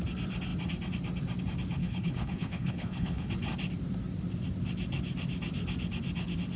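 Orange colored pencil shading on paper: faint, rapid scratching strokes in two spells, with a short pause about three and a half seconds in.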